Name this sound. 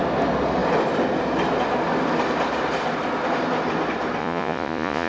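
machinery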